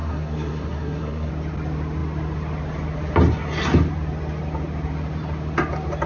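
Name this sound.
drill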